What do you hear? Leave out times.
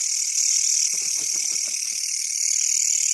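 Dense night chorus of calling insects, a steady high-pitched buzzing trill.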